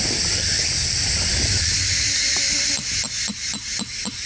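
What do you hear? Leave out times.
Hammer driving a metal tarp peg into the ground.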